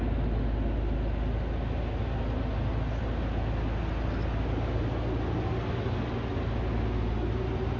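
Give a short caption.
Diesel engine of a Thaco Forland truck heavily loaded with acacia logs, running steadily under load as it climbs a steep dirt track.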